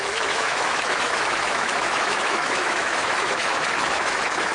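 Audience applause: many hands clapping steadily.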